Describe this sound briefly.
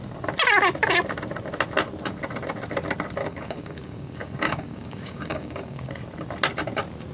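Hand screwdriver turning screws into a trolling motor's motor housing.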